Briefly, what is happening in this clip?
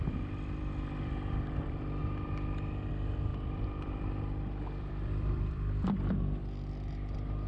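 Fishing boat's motor running steadily at trolling speed, holding one even pitch.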